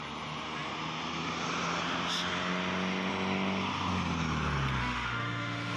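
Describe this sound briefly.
Makmur intercity bus passing close by on the road: engine and tyre noise rising, the engine pitch falling as vehicles go past.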